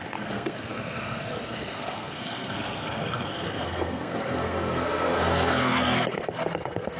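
A motorcycle passing close by, its engine noise swelling over several seconds and dropping away sharply about six seconds in. Before and after it, a rapid, even ticking runs at about eight a second.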